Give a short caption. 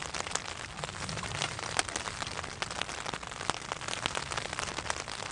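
Steady rain pattering on the fabric of a Tarptent Scarp 1 tent, a dense patter of many small drops.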